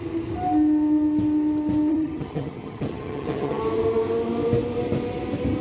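EMU local train running past a platform: its electric motors give a whine that holds steady, then rises slowly in pitch from about two and a half seconds in as the train gathers speed. Wheels knock over the rail joints.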